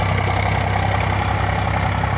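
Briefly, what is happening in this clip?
Swaraj 744 XT tractor's diesel engine running steadily under load while pulling a rotavator through the soil.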